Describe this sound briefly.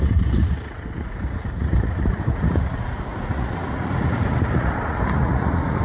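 Street traffic.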